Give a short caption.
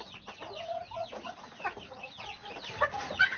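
A flock of domestic chickens clucking, with many short calls overlapping without pause and scattered sharp clicks among them.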